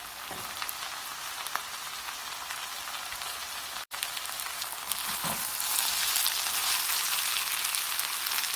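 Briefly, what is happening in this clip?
Potatoes, French beans and onion sizzling in hot oil in a pan while a spatula stirs them, a steady frying hiss with a few soft knocks.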